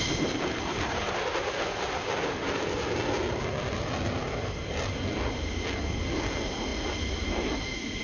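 Jet aircraft engine noise: a loud, steady roar with no breaks, its high whine fading early on.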